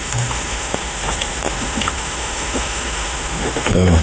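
Sopapilla dough deep-frying in hot oil in a pan: a steady sizzle with scattered pops. A brief voice-like sound near the end.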